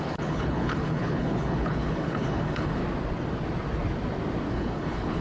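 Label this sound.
plastic trim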